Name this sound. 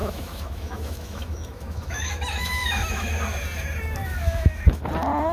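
rooster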